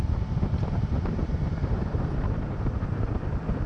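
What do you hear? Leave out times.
Wind buffeting the microphone over the rush of a flats skiff running at speed on a Yamaha 70 outboard, water spraying off the hull.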